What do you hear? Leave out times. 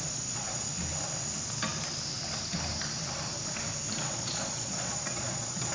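Macaroni frying in hot oil in a pan, a steady sizzle, with irregular taps and scrapes of a wooden utensil stirring it against the pan.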